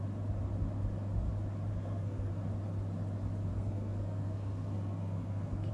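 Room tone: a steady low hum with a soft background hiss, and a faint tick near the end.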